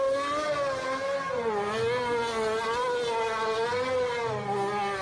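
McLaren-Honda Formula 1 car's engine held at high revs while the car spins donuts, its pitch wavering up and down.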